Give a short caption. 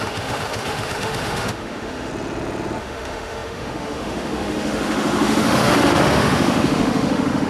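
Dnepr sidecar motorcycle's flat-twin engine running as the bike rides along, in several cut-together stretches.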